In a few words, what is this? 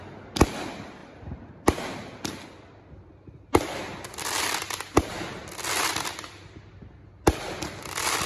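fireworks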